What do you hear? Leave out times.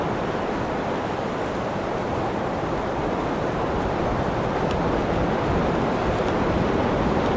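Strong tropical storm wind rushing steadily, swelling slightly in gusts, with wind buffeting the microphone in a low rumble and surf mixed into the noise.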